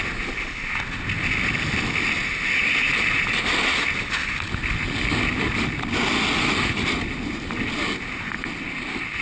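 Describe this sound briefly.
Skis scraping and hissing over groomed snow through a series of turns.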